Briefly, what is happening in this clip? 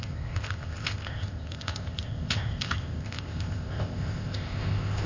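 Knife chopping salted egg yolk through a plastic sheet on a wooden chopping board: a run of light, irregular taps and crackles of the plastic, over a steady low hum.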